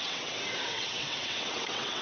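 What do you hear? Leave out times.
Steady outdoor ambience.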